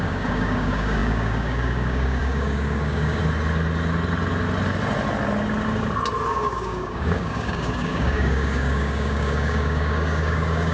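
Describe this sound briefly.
Scania 164L's V8 engine with an open exhaust pipe, heard from inside the cab, pulling under load.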